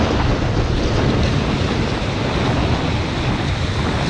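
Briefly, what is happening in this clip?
Wind buffeting the onboard camera's microphone over water rushing along the hulls of a Hobie 16 catamaran under sail.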